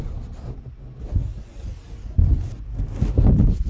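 A sheet of paper handled and flexed right up against the microphone, giving low rubbing rumbles with a few crisp crackles, in irregular swells that are loudest in the second half.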